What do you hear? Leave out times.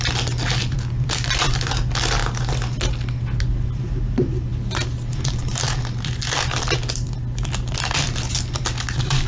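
Hockey card packs being torn open by hand, their foil wrappers ripping and crinkling in irregular bursts, with the cards handled in between. A steady low hum runs underneath.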